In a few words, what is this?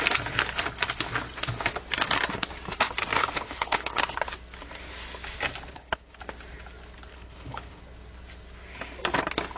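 plastic bag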